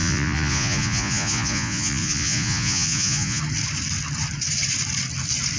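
Two dogs play-wrestling on gravel, with faint scuffing and crunching of paws, over a steady low hum.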